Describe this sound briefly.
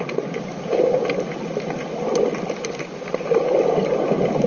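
Muffled underwater wave surge and water movement picked up through a GoPro's waterproof housing, rising and falling unevenly.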